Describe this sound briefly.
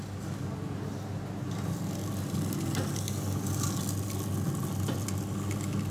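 Sugarcane juice machine running: a 1 HP electric motor turning three steel rollers with a steady hum.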